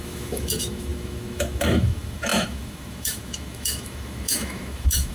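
Ceiling fan with a fluorescent light kit running, giving sharp, light ticks or clinks about every two-thirds of a second as it turns.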